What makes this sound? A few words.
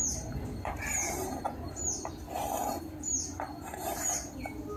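bird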